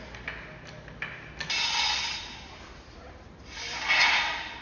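A metal jack stand scraping and sliding over a garage floor as it is pushed into place under a raised car: two rasping scrapes of about a second each, with a few light knocks before them.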